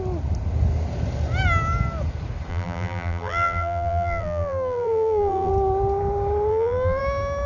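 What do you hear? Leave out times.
Domestic cat caterwauling in anger at another cat on its territory.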